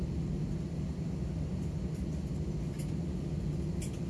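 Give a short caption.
Steady low rumble of an Airbus A320 cabin as the airliner taxis after landing with its engines at idle, under a faint steady hum. A few faint clicks stand out now and then.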